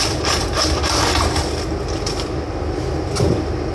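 Kitchen knife cutting through a head of lettuce: about five crisp crunching cuts in quick succession over the first second and a half, then one more cut about three and a half seconds in.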